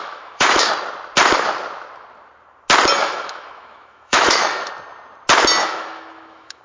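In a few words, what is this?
pistol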